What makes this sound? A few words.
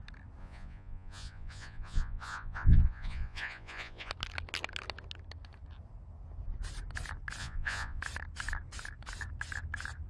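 spray can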